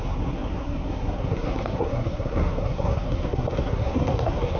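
Suzuki V-Strom 650XT motorcycle's V-twin engine running steadily on a rough gravel road, with tyres crunching over loose stones and scattered clicks of small rocks.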